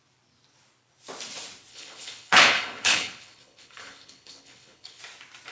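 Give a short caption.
Large sheets of pattern paper being slid and shifted on a table: short papery rustles.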